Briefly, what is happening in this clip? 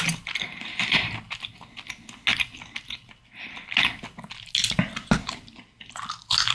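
Close-miked chewing of a sugar-coated chewy candy stick: wet mouth sounds and sharp little clicks in irregular bursts, with short pauses between them.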